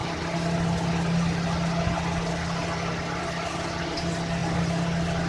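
Steady low mechanical hum, like a motor or appliance running, holding even with no change.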